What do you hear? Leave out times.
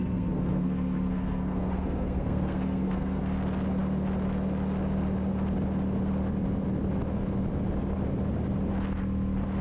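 Yamaha V Star 650's air-cooled V-twin engine running steadily at cruising speed, with wind and road rush.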